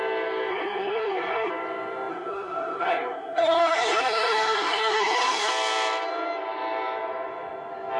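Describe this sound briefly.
Commuter train's multi-chime air horn sounding three long blasts, each starting sharply. After the third blast the train rumbles past, its wheels clattering on the rails.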